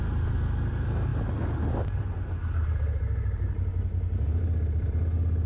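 Can-Am Outlander 1000 ATV's V-twin engine running under way, a steady low drone. There is a single sharp knock about two seconds in, and the engine note shifts a little about four and a half seconds in.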